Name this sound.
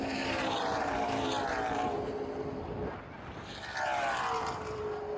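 race car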